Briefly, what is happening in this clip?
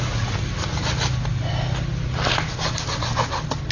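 Kitchen knife cutting a half-frozen fish into slices: a series of short, irregular cutting strokes, the blade working hard through the partly frozen flesh. A steady low hum runs underneath.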